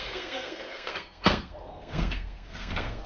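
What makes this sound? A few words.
jackhammer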